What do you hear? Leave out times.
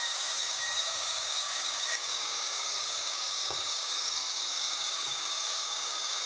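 Sawmill band saw cutting through a red-wood log: a steady, high-pitched whirring hiss that holds level.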